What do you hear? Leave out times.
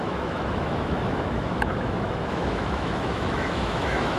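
Ocean surf: small waves breaking among rocks and washing up a sandy shore in a steady, continuous wash.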